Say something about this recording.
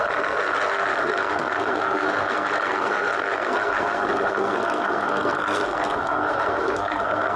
Squeezer Braun sound recorded with Sennheiser MKH 416 and Zoom F8 as recorder.